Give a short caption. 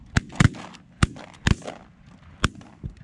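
Goose honking.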